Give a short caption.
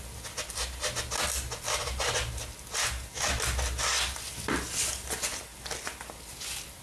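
Cardboard smartphone box handled close to the microphone by gloved hands: scattered taps, clicks and scrapes of glove and fingers on the box.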